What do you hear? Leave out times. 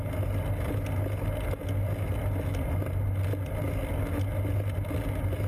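Steady, loud low rumble and hum of a bicycle rolling on pavement, picked up by a camera on the seat post: tyre and road vibration carried into the mount, mixed with wind noise from riding.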